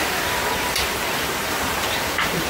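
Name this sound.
utensils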